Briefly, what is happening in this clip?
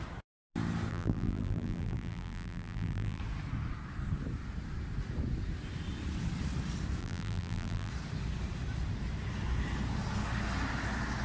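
Street traffic: cars and motorbikes driving past with a steady low rumble.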